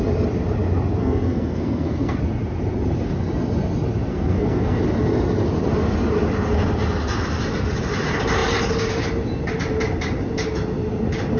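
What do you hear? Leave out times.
Intermodal freight train's double-stack well cars and trailer flatcars rolling past: a steady rumble of wheels on rail.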